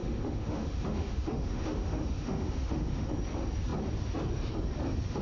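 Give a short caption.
PS Waverley's three-crank diagonal triple-expansion steam engine running, a loud, steady, fast rhythm of clanks and knocks from its cranks, rods and valve gear over a haze of steam hiss.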